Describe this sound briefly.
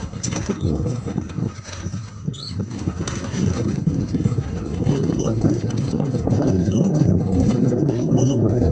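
Wind buffeting the microphone on a moving vehicle, with the vehicle's engine running underneath.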